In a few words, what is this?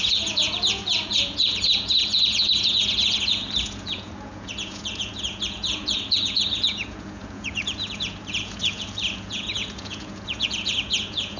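duckling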